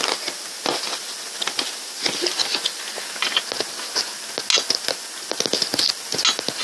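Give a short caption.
Scattered light clicks and taps of folded origami paper being handled and set down on a wooden table.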